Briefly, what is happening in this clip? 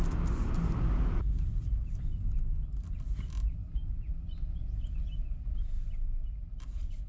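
Road noise inside a moving car's cabin: a steady low rumble of tyres and engine on a wet road.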